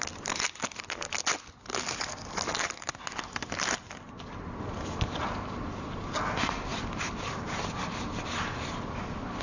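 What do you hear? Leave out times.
Pokémon booster pack's foil wrapper being torn open and crinkled.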